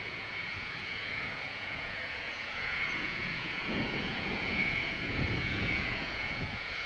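Mitsubishi F-2B fighter jet on approach, its single General Electric F110 turbofan giving a steady high whine. A deeper rumble builds under it over the last few seconds as the jet draws nearer.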